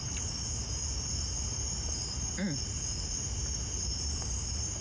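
Steady chorus of crickets, a continuous high-pitched trill. About two and a half seconds in, a person makes one short vocal sound.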